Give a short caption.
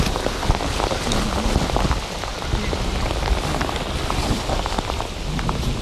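Handling noise close to the microphone: rain-jacket fabric rustling and brushing over the chest camera, with scattered knocks and thumps of boat gear being moved.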